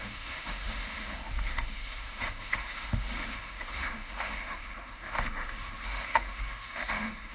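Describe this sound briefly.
Wind buffeting the microphone with a steady low rumble, while water rushes and splashes past the bow of a D-One sailing dinghy under way.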